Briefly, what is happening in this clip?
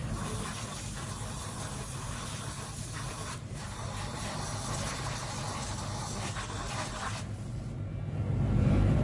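Compressed-air blow gun blasting air over a turquoise-inlaid copper vessel to blow it clean: a loud hiss in two long blasts.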